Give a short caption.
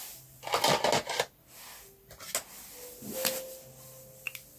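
Clicks and clatter of pens and markers being handled on a desk.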